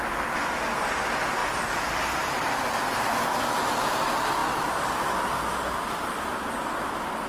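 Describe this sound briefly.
Distant vehicle noise.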